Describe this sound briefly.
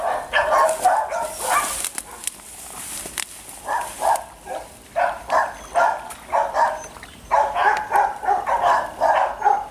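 A dog barking in quick runs of short barks, with brief pauses between the runs.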